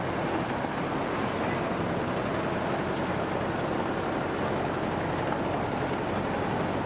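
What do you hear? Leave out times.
Bucyrus-Erie 15-B cable backhoe running as it crawls on its steel tracks: a steady, rapid mechanical clatter, with a few short high squeaks.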